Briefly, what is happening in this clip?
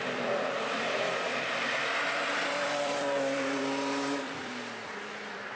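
Sports cars passing one after another at track speed. Each engine note climbs under acceleration and falls away as the car goes by, about four passes in all.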